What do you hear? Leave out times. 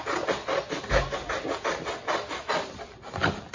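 Scissors cutting through stiff construction paper in a quick run of short, scratchy snips.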